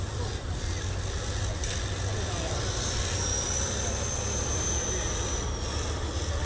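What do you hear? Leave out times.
Tatra 815 6x6 trial truck's diesel engine running with a steady low rumble as it crawls over a steep off-road section, with crowd chatter underneath.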